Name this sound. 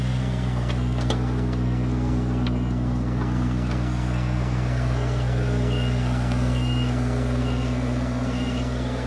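excavator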